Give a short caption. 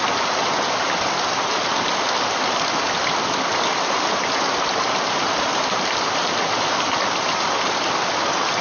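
Steady rushing and splashing of water flowing out of a culvert along a stone-lined bank, an even hiss with faint scattered drips.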